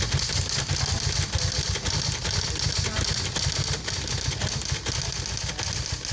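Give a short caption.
1931 Royal 10 manual typewriter being typed on.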